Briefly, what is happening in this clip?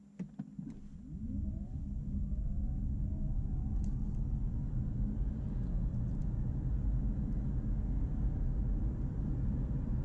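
Hyundai Nexo hydrogen fuel-cell electric SUV accelerating hard from a standstill, heard from inside the cabin.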